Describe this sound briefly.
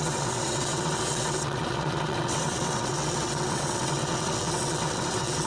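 Small bench-mounted disc sander running steadily, its motor humming.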